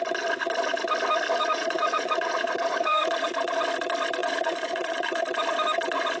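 Stepper motors of a Zonestar Z6F 3D printer turned pen plotter whining as they drive the pen through a drawing. A steady tone underlies shorter tones that jump in pitch every fraction of a second as the moves change.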